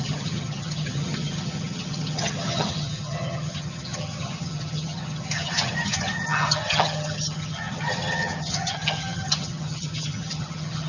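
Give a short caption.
Water splashing and dripping as a wet dog is rinsed and rubbed by hand, over a steady low hum.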